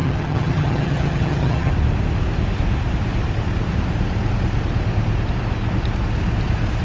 Cra. 72 Bis, Bogotá, Colombia - Calle junto a Makro Av Boyacá
Calle Cerrada cerca de la Av Boyacá en el Barrio Minuto de Dios
12 November 2019, 20:55